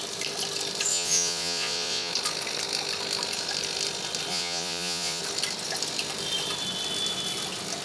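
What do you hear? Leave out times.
Aquarium aeration and filter water flow: a steady bubbling, trickling water sound with scattered small pops and ticks.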